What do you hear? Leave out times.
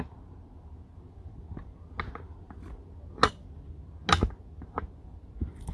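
Scattered sharp clicks and taps from a smartphone being handled close to its microphone.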